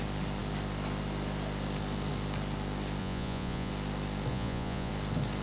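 Steady low hum of room noise with no speech, with a couple of faint soft knocks a little before the end.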